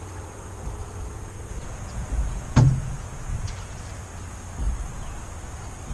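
A single sharp click about three seconds in, with a few soft low thumps before and after it, over a faint steady high-pitched hiss in the background.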